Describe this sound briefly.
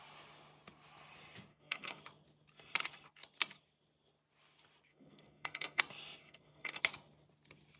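Irregular sharp metallic clicks and taps, with some light rubbing, from a hex key worked in the adjusting cap screws of a lathe collet chuck while the chuck is turned by hand on the spindle. The chuck is being trued against a dial indicator.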